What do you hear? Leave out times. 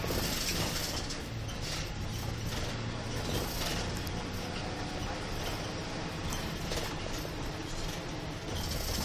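Inside a route bus.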